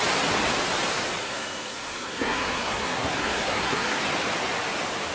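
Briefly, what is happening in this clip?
Steady rush of a waterfall pouring into a pool.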